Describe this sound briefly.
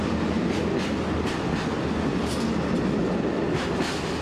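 Container freight train rolling past close by: a steady loud rumble of steel wheels on rail, broken by repeated clicks as the wagons' wheelsets pass over rail joints.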